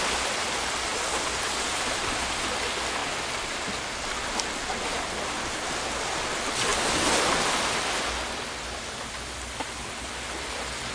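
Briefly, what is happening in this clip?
Small ocean waves breaking and washing up a sandy beach.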